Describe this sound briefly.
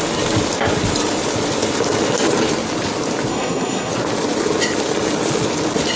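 Metal ladle clinking against the stockpot and the soup bowl as soup is ladled out, over a steady bubbling of soup at a full boil.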